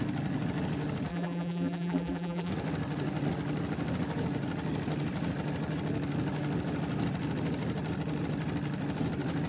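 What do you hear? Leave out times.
Mariner Magnum II two-stroke outboard motor running steadily at low speed, pushing the boat along, with water churning at the transom. Its pitch and level hold even throughout.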